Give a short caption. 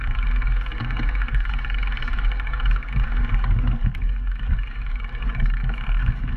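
A downhill mountain bike ridden fast over rough dirt trail, heard through two action cameras' microphones. Wind rushes and rumbles steadily on the mics over tyre noise, with frequent sharp knocks and rattles from the bike.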